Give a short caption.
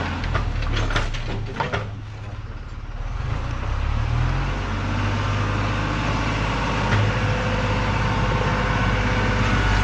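Tractor engine running steadily with a low drone.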